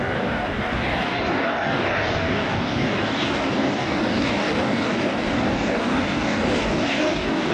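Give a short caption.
Jet airliner flying past as it comes in to land.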